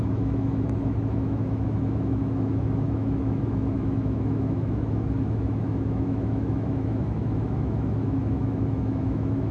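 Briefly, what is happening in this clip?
Airliner cabin noise in cruise flight.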